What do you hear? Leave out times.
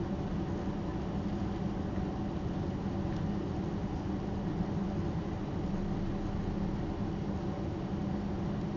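Steady cabin noise inside a Boeing 747-400 as it taxis: a low, even rumble from the engines and the rolling airframe.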